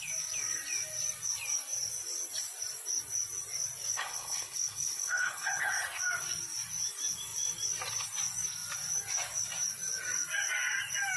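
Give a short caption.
Roosters crowing faintly a few times over a steady high-pitched drone of insects.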